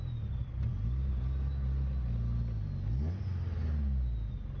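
Nissan S13 drift car's engine heard from inside the cabin, running at low revs as the car creeps forward. The revs rise briefly a little past halfway, then settle back.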